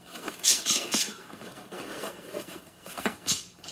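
Small cardboard box being worked open by hand: its flaps and sides scrape and rub in short, irregular scratchy strokes, a few louder ones about half a second, a second and three seconds in.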